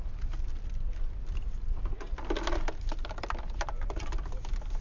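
Wind buffeting the microphone, a loud, steady low rumble, with scattered clicks and knocks from handling that come thicker in the second half.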